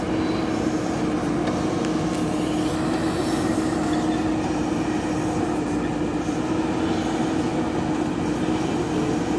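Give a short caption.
JCB 3DX Eco backhoe loader's diesel engine running steadily under digging load, with a constant drone and its hydraulics working the bucket.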